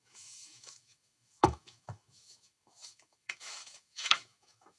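A picture book being handled and its pages turned: faint paper rustles and scrapes, with a sharp knock about one and a half seconds in.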